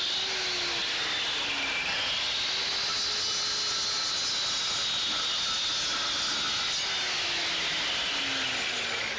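Angle grinder with a cutting disc cutting into concrete blocks at the base of a block wall, running loud and steady with a high whine. The whine sags in pitch about one and a half seconds in as the disc bites into the block under load, then recovers.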